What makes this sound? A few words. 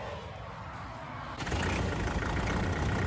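diesel engine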